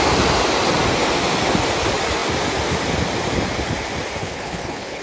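Steady rush of falling water with wind rumbling on the microphone, fading out gradually over a few seconds.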